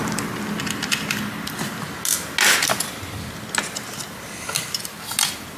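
Light plastic clicks and one short scrape as a laptop's small plastic cooling fan assembly is handled and worked loose by hand.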